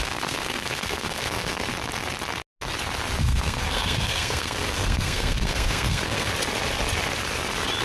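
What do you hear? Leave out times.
Steady heavy rain falling on flooded paddy fields, with a few low thumps in places.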